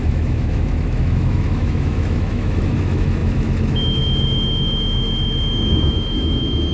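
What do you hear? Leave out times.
Tecnam P2002 light aircraft's Rotax 912 engine running at idle while the plane rolls out and taxis after landing, a steady drone from inside the cockpit whose pitch shifts slightly a couple of times.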